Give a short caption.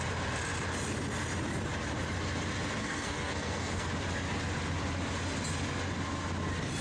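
A Canadian Pacific freight train passing close: the GE AC4400CW diesel locomotive's engine drones low and steady, and the freight cars roll by with steel wheels clattering on the rails and a thin wheel squeal.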